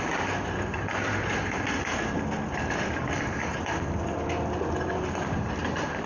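Irregular clattering and knocks over a steady outdoor hum of traffic.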